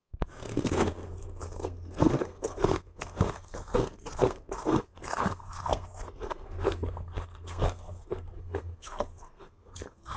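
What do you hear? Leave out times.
Round frozen ice discs being bitten and chewed.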